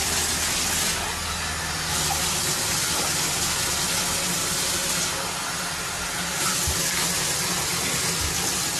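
Water running and splashing into a bathtub, a steady hiss, as a wet puppy is rinsed off with a cup, with a couple of soft knocks in the last few seconds.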